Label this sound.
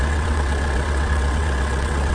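telehandler engine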